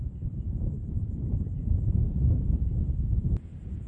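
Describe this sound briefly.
Wind buffeting the microphone.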